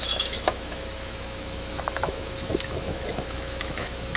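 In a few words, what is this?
climbing gear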